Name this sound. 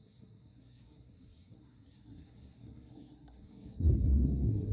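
thunder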